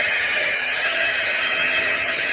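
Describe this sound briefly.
Electric rotary buffer running steadily with a foam cutting pad and medium-cut compound against a wooden rifle stock, a steady motor whine. It is the cutting stage of buffing, taking out sandpaper scratches before polishing.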